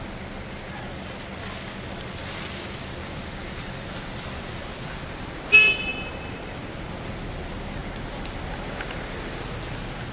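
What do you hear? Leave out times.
Steady outdoor background hiss with a few brief, high, squeaky calls.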